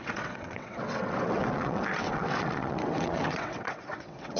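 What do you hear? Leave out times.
Skateboard wheels rolling over asphalt: a steady rough rumble with a few sharp clicks and knocks.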